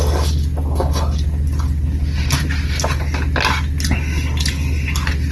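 Close-up mouth sounds of a man chewing a forkful of cheesy poutine: irregular wet smacks and clicks, loudest about a third and two thirds of the way in, over a steady low hum.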